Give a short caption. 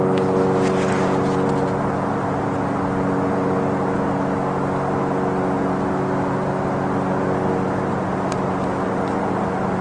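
A steady mechanical hum of several held tones, as from a motor or engine running, with a few faint clicks over it.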